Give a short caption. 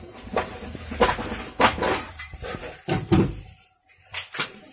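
Irregular clicks and knocks of hands handling a television set and the tools around it, about a dozen in all, over a faint low steady hum.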